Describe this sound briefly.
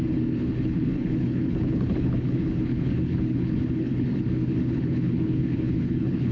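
Cabin noise of a Boeing 787-8 airliner taxiing: a steady engine hum with cabin air rush, and three faint clicks along the way.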